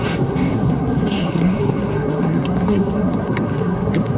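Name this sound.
background hum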